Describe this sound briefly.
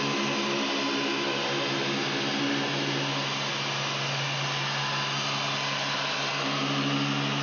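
Electric machine polisher running steadily while buffing out light swirl marks in the paint. Its motor hum wavers in strength as it works.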